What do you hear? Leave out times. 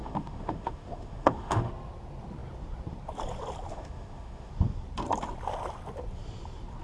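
Small blue catfish splashing at the surface beside the boat while held on the line, with water slapping and occasional sharp knocks against the hull. A steady low rumble of wind on the microphone underneath.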